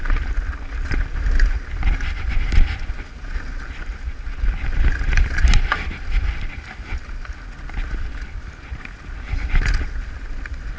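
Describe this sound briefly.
Mountain bike descending a rough dirt trail: wind buffeting the rider's camera microphone over the rumble of tyres on dirt and leaves, with sharp clicks and clatter of the bike jolting over bumps several times.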